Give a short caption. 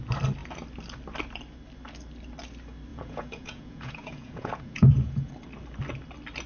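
Close-miked chewing of soft, chewy bread, with small wet mouth clicks.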